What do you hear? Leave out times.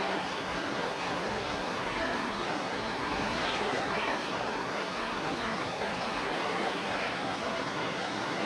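Rushing water of a small mountain-river rapid: a steady, even rush.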